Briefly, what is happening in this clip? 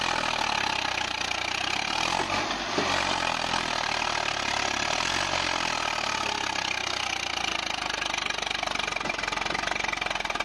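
Tractor diesel engine running hard under load as it pulls a loaded soil trolley through deep mud. The pitch wavers up and down.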